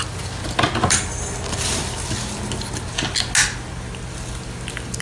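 A small dog gnawing on a bone-shaped chew treat: irregular crunches and clicks, the loudest about a second in and again about three and a half seconds in.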